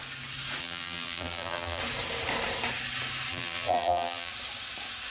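Sliced onions sizzling steadily in hot oil in an Afghan kazan. About four seconds in, a metal bowl knocks twice against the pot as diced carrots are tipped in.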